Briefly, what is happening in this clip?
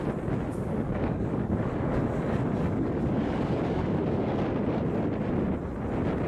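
Strong wind buffeting the microphone, over the rumble of a long freight train's cars rolling past.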